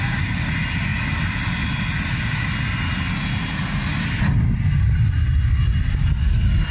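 Jet car's turbine engine running with a steady high whine over a rumble. About four seconds in it turns louder and deeper, and the whine drops away.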